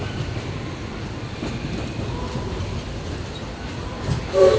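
Passenger car of a steam-hauled narrow-gauge train rolling along the track: a steady low rumble of the wheels and running gear. Near the end a short chord of steady tones sounds over it.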